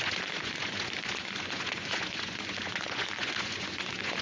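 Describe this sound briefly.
Heavy wet snowfall pattering: a dense, irregular run of small ticks over a steady hiss, like light rain.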